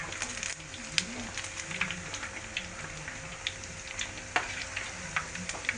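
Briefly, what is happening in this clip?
Chicken pieces deep-frying in hot oil in a wok: a steady crackling sizzle with frequent sharp pops.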